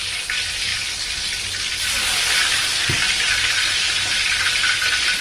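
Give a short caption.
Tofu slices sizzling in hot oil in a frying pan.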